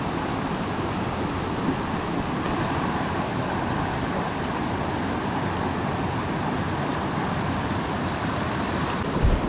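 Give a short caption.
Small creek's water rushing steadily over rocks.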